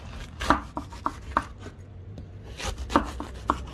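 Serrated knife sawing into a watermelon on a wooden cutting board, with a series of sharp crackles as the rind and flesh split.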